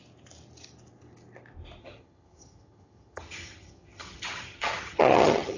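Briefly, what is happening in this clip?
African grey parrot biting and chewing corn kernels off a slice of corn cob.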